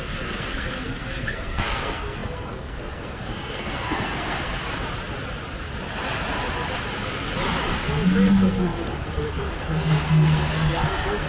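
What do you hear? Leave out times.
Steady wind and light surf noise with faint voices.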